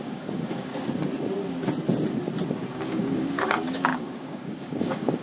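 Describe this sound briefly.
Scattered clicks and light metallic clinks of tools and parts being handled, over a steady low background hum.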